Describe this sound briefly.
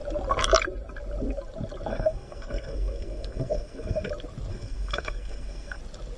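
Underwater water noise picked up through a camera housing: a steady watery rush and gurgling with scattered sharp clicks and knocks.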